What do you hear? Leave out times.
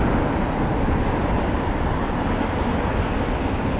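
Steady city street traffic noise.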